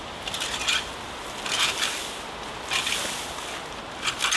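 Dry reed and straw litter rustling in short scratchy strokes about once a second, the last stroke the loudest, over a steady outdoor hiss.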